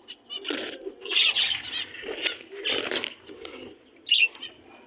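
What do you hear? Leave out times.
Caged lovebirds chirping in many short, sharp calls.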